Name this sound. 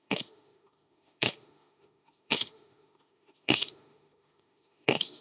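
trading cards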